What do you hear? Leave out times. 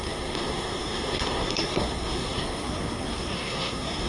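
A 1/4-18 NPT pipe tap being turned by hand into a port in a Saginaw power steering gearbox housing, cutting threads: faint scraping with a handful of sharp clicks and creaks scattered through, four of them louder than the rest.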